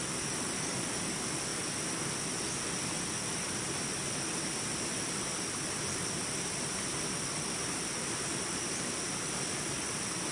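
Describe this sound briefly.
Jungle ambience recording: a steady high chorus of insects over the even rush of small rapids.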